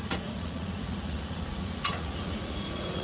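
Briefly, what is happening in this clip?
Small clicks from hand tools and the panel's metal cover plate being handled.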